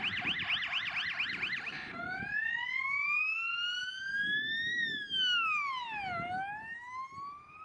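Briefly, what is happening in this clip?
Hungarian police car siren running through its tones.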